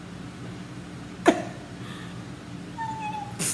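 A kitten giving one short, thin, high mew about two and a half seconds in. About halfway through there is a single sharp, loud squeak or click, and a brief rustle just before the end.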